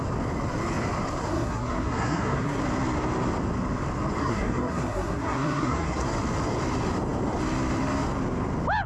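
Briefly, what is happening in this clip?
Dirt bike engine running under way, heard close from the rider's own handlebars.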